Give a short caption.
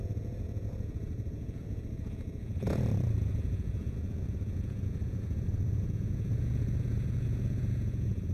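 Sport ATV engine running and revving close to the microphone as the quad rides over rough dirt, its pitch rising and falling with the throttle. A handful of sharp knocks cut through it at irregular moments.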